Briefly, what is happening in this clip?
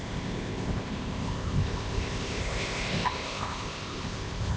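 Street traffic: cars passing on a wet road, their tyres hissing on the wet surface over a low engine rumble, with wind noise on the microphone.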